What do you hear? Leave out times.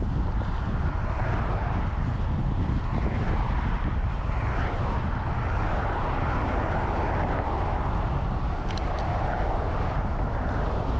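Steady wind rush on the microphone of a moving bicycle.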